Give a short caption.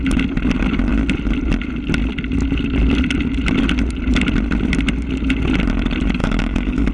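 Mountain bike riding a rough dirt trail, heard from a camera on the rider: a loud, steady rush and rumble of tyre and wind noise, with frequent clicks and rattles from the bike over bumps.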